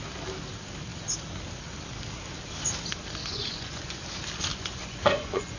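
Wood fire crackling under a boiling pot, with a few short high bird chirps. About five and a half seconds in, a metal ladle knocks against the pot.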